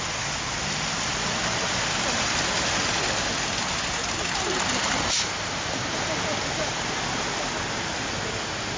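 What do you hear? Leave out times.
Vehicle tyres hissing through slush and meltwater on a wet road, a steady wash of noise that swells and eases as traffic passes.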